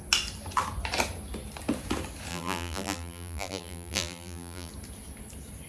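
Scattered soft clicks and taps of a plastic baby bottle and its cap being handled and unscrewed, over a low steady hum.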